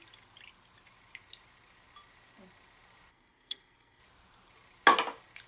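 A drinking cup being handled, with a few faint small clinks, then a single sharp knock a little after four and a half seconds in.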